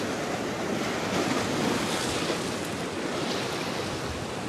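Ocean surf washing over and around a rock shelf, a steady rush of water that swells slightly in the first half as a wave breaks over the rocks.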